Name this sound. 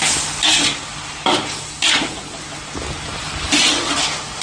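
wok stirring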